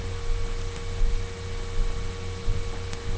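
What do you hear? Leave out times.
Steady electrical hum with a constant low rumble, and a few faint soft rustles.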